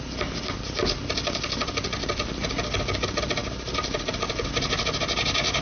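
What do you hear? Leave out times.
Plastic guitar pick scraping sticker residue off a bass's glossy finish: a fast, uneven run of small scratchy clicks.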